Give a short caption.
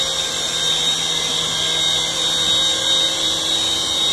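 Toy remote-control helicopter hovering, its small electric motors and rotor giving a steady high-pitched whine.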